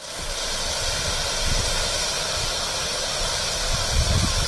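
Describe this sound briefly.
Pond fountain jets spraying and falling back into the water: a steady hiss of splashing water.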